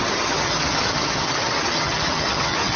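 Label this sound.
compressed air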